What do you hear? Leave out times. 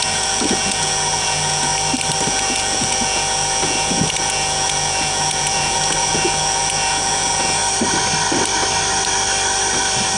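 A boat's engine running steadily at a constant pitch, a droning hum with a high whine over it, and light knocks now and then.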